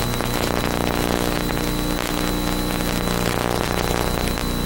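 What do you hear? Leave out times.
Steady low electrical hum with a faint high-pitched whine, broken by irregular crackles and pops: the background noise of an old broadcast recording.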